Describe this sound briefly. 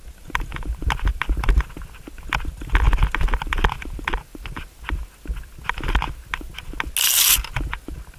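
Mountain bike rattling and bumping along a dirt singletrack, heard from a camera riding on the rider or bike.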